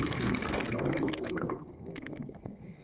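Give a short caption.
Scuba regulator exhaust: a diver exhaling underwater, with bursts of bubbles gurgling past the camera.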